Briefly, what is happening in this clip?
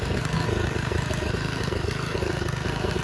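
Riding lawn mower's engine running steadily while mowing grass.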